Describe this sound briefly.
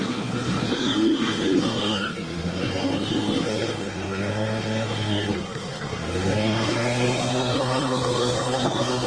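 Diesel engine of heavy earthmoving machinery revving up and down again and again under working load.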